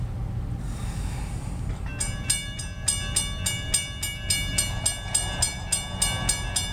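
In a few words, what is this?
crossing bell, train horn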